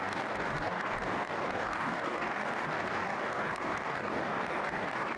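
Audience applauding steadily: many people clapping at once in a dense, even patter.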